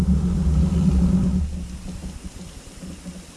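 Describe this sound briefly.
Pedal drive of a Jackson Bite FD kayak running as it is pedalled.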